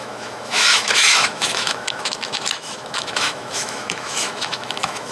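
Fingers handling a laptop keyboard's flat ribbon cable and plastic parts while seating it in its connector: a short rustle about half a second in, then scattered small clicks and ticks, the sharpest near two and a half seconds in.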